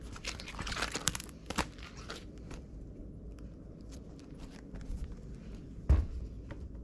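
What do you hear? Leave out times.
Red cabbage being handled by hand: crisp leaves torn and broken off with crunching, tearing noises in several bursts.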